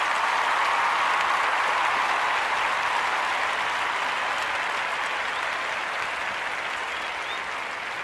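Applause, loud and steady, fading slowly over the last few seconds.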